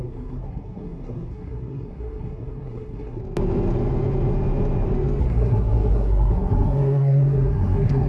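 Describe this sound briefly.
Bobcat T650 compact track loader's diesel engine running under load, heard from inside the cab, with a wavering whine over a low rumble.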